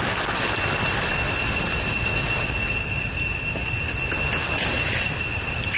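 Steady high insect drone, with light rustling and a few short clicks and snaps as long-tailed macaques move and feed among leafy branches.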